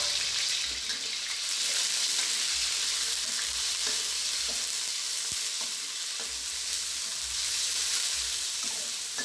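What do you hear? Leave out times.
Sliced pork sizzling in hot oil in a steel wok, the sizzle easing gradually as it cooks. A metal spatula stirs it, scraping and now and then clinking sharply against the pan.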